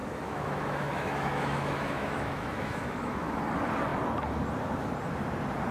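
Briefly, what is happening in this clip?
Outdoor rush of motor traffic passing near the microphone.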